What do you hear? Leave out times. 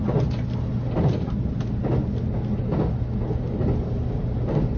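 JR Kyushu 783 series electric express train running, heard from inside the front car: a steady low hum with frequent short knocks of the wheels on the track, often in quick pairs.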